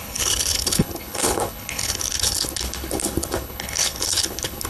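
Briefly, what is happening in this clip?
Snap-off utility-knife blade shaving and carving a hard, dry bar of Nefis soap: repeated crisp scraping strokes with crumbly crunching as flakes break away, and a few sharp snaps as chunks crack off.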